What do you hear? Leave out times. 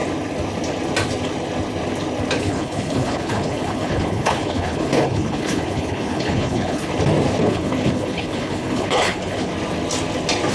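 Glutinous rice in seasoned liquid sizzling steadily in a frying pan as it is stir-fried with a wooden spatula, cooking down until the liquid is gone.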